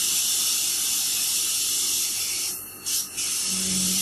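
Steady high-pitched background hiss, cutting out briefly about two and a half seconds in, with a short low hum about three and a half seconds in.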